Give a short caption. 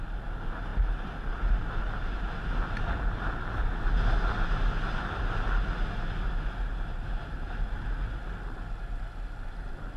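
Wind rushing over the microphone of a moving vehicle, with a steady low rumble underneath.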